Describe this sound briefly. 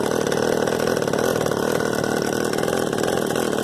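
Small engine of a mini quad ATV idling steadily while its carburetor is being adjusted.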